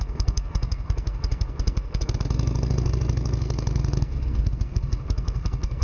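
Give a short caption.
Harley-Davidson Shovelhead FLH's V-twin engine running.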